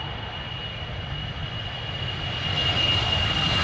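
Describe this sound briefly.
Airbus A320 jet engines on the runway.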